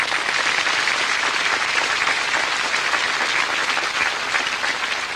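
Crowd applauding: a long, steady round of clapping that begins to die away near the end.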